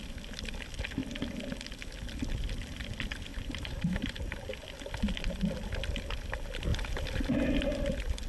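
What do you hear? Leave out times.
Underwater sound heard through a GoPro's waterproof housing: muffled gurgling and sloshing of moving water, with scattered faint clicks.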